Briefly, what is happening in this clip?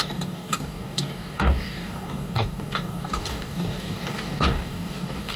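Handling noises: scattered clicks and knocks as a cordless drill is fiddled with and set down on a wooden counter.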